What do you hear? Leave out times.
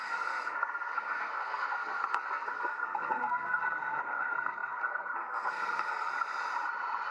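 Scuba regulator exhalations underwater.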